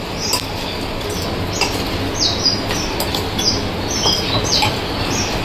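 Small birds chirping over and over in short, high, falling notes, with a few light clinks of a metal spoon against a ceramic bowl as fried taro pieces are tossed in dry spice mix.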